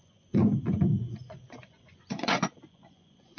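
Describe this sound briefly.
Work on an excavator's engine bay.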